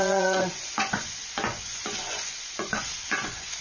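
Sliced mushrooms sizzling as they fry in a nonstick pan, stirred with a wooden spoon that scrapes and knocks against the pan several times. A short steady tone sounds at the very start.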